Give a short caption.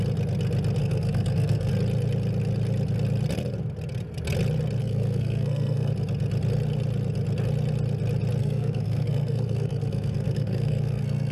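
Compact demolition derby car's engine.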